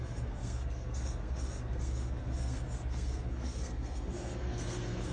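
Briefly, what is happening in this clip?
Pencil drawing small circles on a sheet of paper: light, continuous scratching of the tip on the paper, over a steady low hum.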